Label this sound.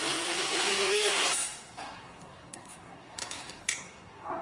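fork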